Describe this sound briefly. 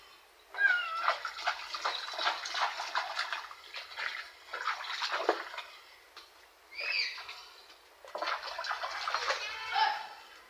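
A kitten meowing several times as it is bathed, with water splashing in a plastic tub as hands wash it.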